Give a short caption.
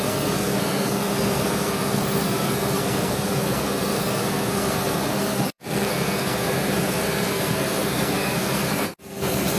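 Diesel engine of a Hyundai 220LC-7 crawler excavator running under load as it handles a concrete pipe, its note shifting as the hydraulics work.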